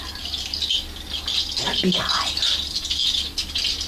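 Soft, continuous rattling from a small hand-held percussion rattle played lightly as a dense patter of tiny strokes. A brief vocal sound slides down in pitch about two seconds in.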